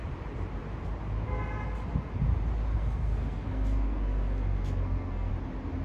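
Low, steady jet rumble from a distant Emirates Airbus A380 on approach, growing a little louder partway through. A brief pitched toot, like a vehicle horn, sounds about one and a half seconds in.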